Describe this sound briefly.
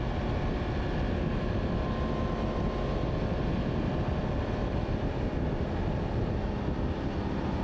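Yamaha MT-10 motorcycle's inline-four engine running steadily on the move, under a heavy rush of wind.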